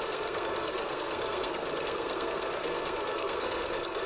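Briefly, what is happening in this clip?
Singer Patchwork 7285Q computerized sewing machine running steadily at speed, sewing a decorative stitch. It makes a fast, even rhythm of needle strokes without a break.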